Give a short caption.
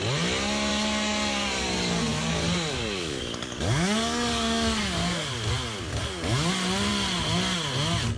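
Chainsaw running at low speed.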